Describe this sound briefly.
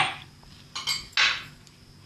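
A steel pot of custard and its steel ladle clinking and knocking as the pot is handled and set down on the counter: several separate metal knocks.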